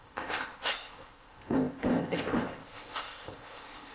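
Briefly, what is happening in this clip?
Steel front luggage carrier of a Honda Today scooter being lifted off its front cover: a string of irregular metal clanks and knocks as the rack clatters against its mounts and the bodywork.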